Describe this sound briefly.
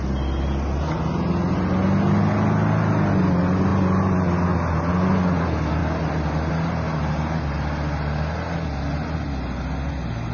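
Diesel engines of a John Deere tractor and an Isuzu Elf truck running hard under load as the tractor tows the loaded truck on a line.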